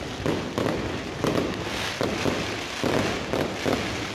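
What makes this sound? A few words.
fireworks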